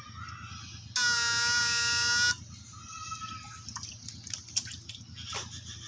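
Homemade eight-transistor electrofishing shocker buzzing with one steady tone for about a second and a half while it is switched on with its probes in the pond, the discharge that stuns the fish. Fainter short buzzes and small water splashes and drips are around it.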